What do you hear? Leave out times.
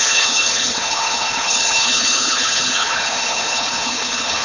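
Laguna 14|12 bandsaw running with a steady whine while its blade makes a series of short cuts into a half-inch cherry board, cutting dovetail tails. Each cut adds a hissing rasp over the motor and blade whine.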